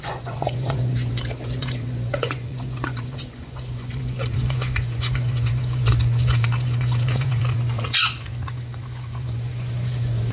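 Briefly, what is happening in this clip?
A dog chewing a raw gilt-head bream, with wet crunching clicks throughout.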